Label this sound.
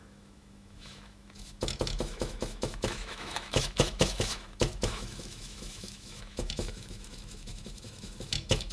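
scrubbing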